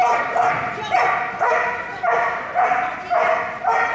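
A border collie barking over and over in excitement as he runs, about two sharp barks a second.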